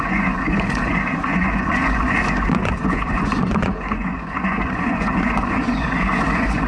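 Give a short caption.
Mountain bike rolling over a dry, leaf-covered dirt trail, heard through a bike-mounted camera: a steady, loud rumble of tyres and frame vibration with scattered rattling clicks.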